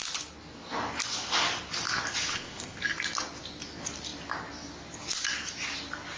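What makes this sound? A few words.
scissors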